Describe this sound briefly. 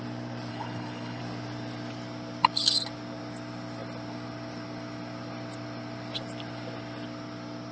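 Low, steady electrical mains hum with several overtones.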